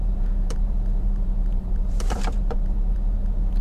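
Steady low hum of a running car, heard from inside the cabin. A light click comes about a second in, and a short rustle from a thick leather lifting belt being handled comes about halfway through.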